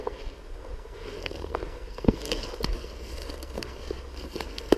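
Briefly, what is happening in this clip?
Footsteps pushing through dense bracken ferns and forest undergrowth, the fronds rustling and dry twigs crackling underfoot.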